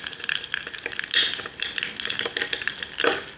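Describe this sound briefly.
Carbonated liquid fizzing in a glass mug: a steady crackle of many tiny bubble pops at irregular intervals, with a few sharper pops now and then.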